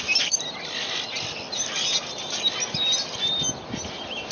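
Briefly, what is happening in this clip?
A flock of small dark songbirds in a bare treetop calling together.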